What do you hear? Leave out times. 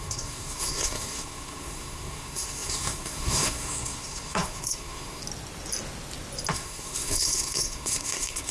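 Soft rustling of a duvet with light scratches and clicks as a cat paws and claws at a plastic drinking straw.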